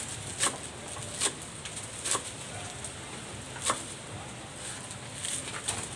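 Kitchen knife chopping leafy greens on a round wooden cutting board: single sharp knocks about once a second, unevenly spaced, fewer and lighter in the last few seconds.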